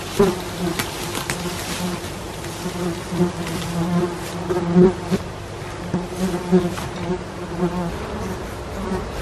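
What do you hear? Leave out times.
Horseflies buzzing in a low, steady drone that swells and fades as they fly about.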